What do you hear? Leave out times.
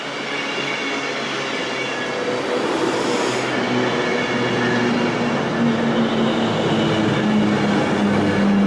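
Class 390 Pendolino electric multiple unit moving slowly along the platform. Its electric traction drive gives a whine of several steady tones that shift in pitch, over wheel-on-rail noise with a few knocks.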